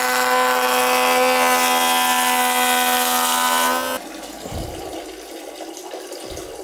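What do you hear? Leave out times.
Sliding table saw running and ripping old boards to a straight edge.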